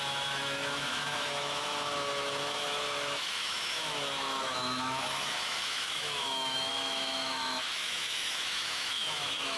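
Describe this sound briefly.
Angle grinder with a cutting disc cutting through bicycle frame tubing, a steady shrill grinding. Its motor tone dips and recovers as the disc is pressed into the metal.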